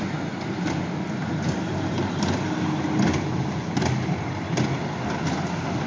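Children's amusement ride train rolling around its small circular track: a steady low rumble with a sharp click about every three-quarters of a second from the wheels on the rails.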